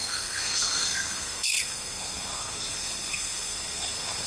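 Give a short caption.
Birds calling in a walk-through aviary: thin held whistles and scattered chirps.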